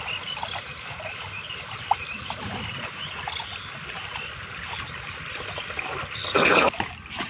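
Shallow muddy water sloshing as people wade and grope for fish in a drying pond, with birds chirping. A short loud burst of noise about six and a half seconds in.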